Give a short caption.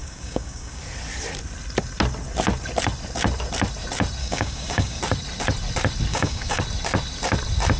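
Chef's knife chopping a celery stalk on a plastic cutting board.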